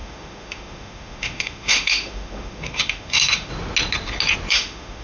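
Sharp metallic clicks and clinks of a stainless pistol slide and barrel knocking together as they are handled during cleaning. The clicks come scattered over a few seconds, the loudest near the end.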